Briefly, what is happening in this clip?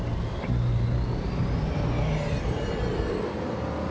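Bus engine running as the bus drives off along the road.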